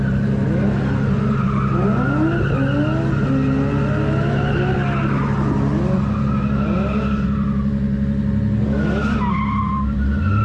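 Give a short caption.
Drift cars sliding: a wavering tyre squeal comes in several long stretches over repeated rising engine revs. Under it a car engine idles steadily close by.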